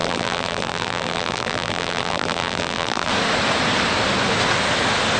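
Water pouring over a dam spillway: a steady, even rushing.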